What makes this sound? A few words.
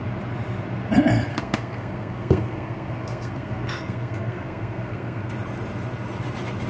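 whisk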